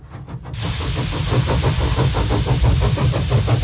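Steam engine running under the title sequence: a steady hiss of steam with a fast, even beat, fading in from silence over the first second.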